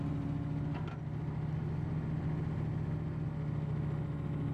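Bobcat 325 mini excavator's diesel engine running at a steady speed while the operator works the boom and arm.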